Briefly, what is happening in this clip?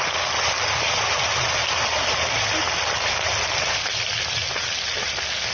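Fish heads frying in hot oil in a karahi: a loud, steady sizzle, strongest as they go into the oil.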